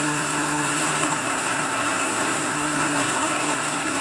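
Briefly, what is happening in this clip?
Vertical milling machine taking a light pass with an end mill on a part held in a vise: a steady whine with dense high cutting hiss.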